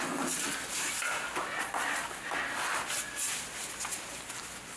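Gloved hands handling and repositioning a leg of a Digit humanoid robot on a rubber assembly mat. Rustling with several light knocks and clicks over the first three and a half seconds, then fading.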